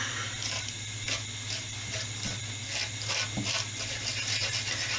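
Palette knife mixing acrylic paint on an enamel palette tray: a few faint scrapes and taps, over a steady low hum.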